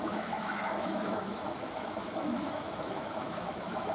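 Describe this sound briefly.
Steady rush of running water in a beaver pool, with small irregular splashes.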